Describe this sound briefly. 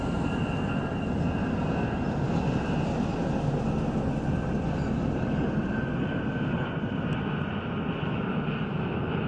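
Xian Y-20 four-engine military transport on landing approach, gear and flaps down: its turbofans make a steady, loud jet roar with a faint high whine over it.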